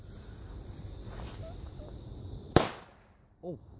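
A single firecracker bang about two and a half seconds in, sharp and short, with a brief echoing tail in the woods. The tester judges this one a poor firecracker.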